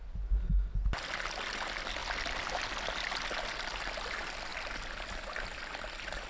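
Small stream of water trickling and splashing over a rock ledge into a shallow rocky pool, starting abruptly about half a second in after a low rumble.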